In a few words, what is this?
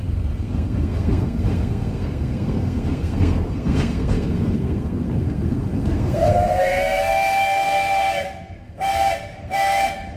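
train whistle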